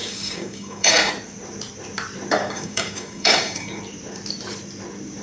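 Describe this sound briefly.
Tableware sounds of a meal eaten by hand: scattered light clinks and scrapes against plates and foil takeaway trays, about seven separate knocks over a quiet room.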